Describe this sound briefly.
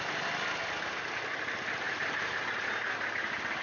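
Motorcycle engine running steadily at low revs, a fast even chugging heard from the bike the camera is mounted on as it rolls slowly.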